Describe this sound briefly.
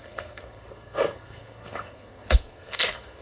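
A machete chopping into a rotten, fibrous palm stump.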